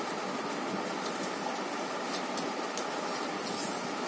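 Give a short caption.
Steady mechanical whir in the background, with scattered clicks and short scrapes as the tape on a cardboard parcel is slit with a small blade and the box flaps are handled.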